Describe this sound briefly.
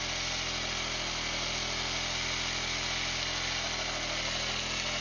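Suzuki Burgman 400 scooter's single-cylinder engine running at a steady pitch while its rear tyre spins in place in a smoky burnout.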